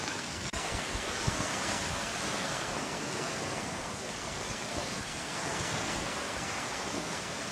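Steady rushing noise of wind and sea surf, with wind buffeting the microphone.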